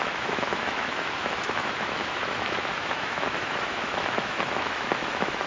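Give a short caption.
Heavy rain falling steadily, an even hiss with scattered sharper drop hits.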